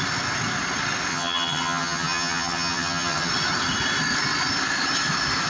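Maruti Suzuki WagonR engine idling steadily with the AC running while its refrigerant gas is recharged.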